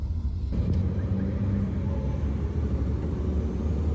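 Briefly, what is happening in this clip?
Car engine and road rumble heard from inside a moving car, a steady low drone.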